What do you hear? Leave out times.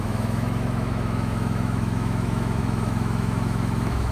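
Craftsman YS4500 lawn tractor's Briggs & Stratton Intek 24 hp overhead-valve V-twin running steadily.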